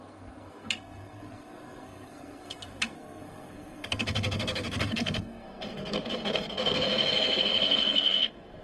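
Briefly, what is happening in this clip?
Bowl gouge cutting the inside of a spinning apple wood bowl on a lathe.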